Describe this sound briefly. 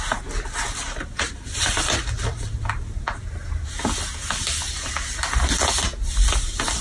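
Sheet of paper being folded and creased by hand: faint, irregular rustles and crinkles, with a few sharper paper snaps.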